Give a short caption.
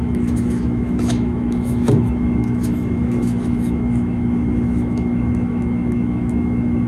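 Tarot cards being handled.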